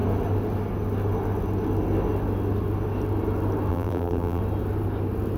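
Steady low hum with an even hiss and no distinct events: constant room or appliance noise.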